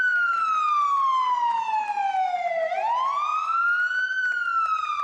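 Fire engine siren wailing: the pitch climbs quickly, falls slowly over nearly three seconds, climbs again, then starts to fall and fades out near the end.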